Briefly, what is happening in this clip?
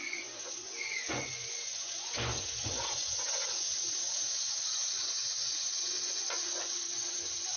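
Butter melting and sizzling in a hot nonstick pan: a steady frying hiss.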